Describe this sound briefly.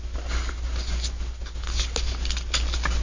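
Paper and cardboard being handled: a small cardboard lighter box opened and a paper leaflet pulled out and unfolded, giving scattered light clicks, taps and short rustles. A low steady hum runs underneath.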